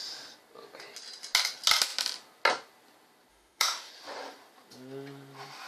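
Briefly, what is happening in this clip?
Plastic clicks and sharp snaps as the plastic case of a small charger power supply is unscrewed, pulled apart and its circuit board handled.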